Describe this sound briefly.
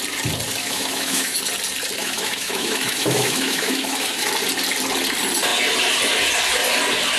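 Water running steadily from a tap, splashing.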